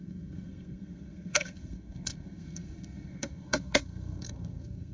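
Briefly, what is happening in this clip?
Light clicks and taps of hands working thin wire through a PVC pipe and its cut plastic end cap and handling metal pliers.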